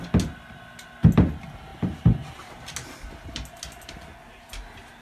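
A handful of dull knocks and thumps indoors, about five within the first two and a half seconds, then only faint room noise.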